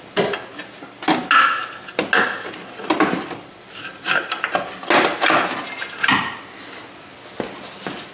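A metal engine mount knocking and scraping against the car's subframe and brackets as it is worked up into place by hand: a series of sharp clunks and rattles, the loudest around five to six seconds in.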